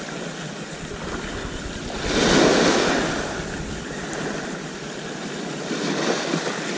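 Small waves washing up onto a pebble beach, with one louder wash about two seconds in.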